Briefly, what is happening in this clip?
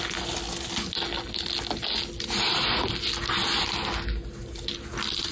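Dry shaved soap flakes crunching and crackling as hands squeeze and crumble them: a dense run of small crisp crackles with a few louder crunches.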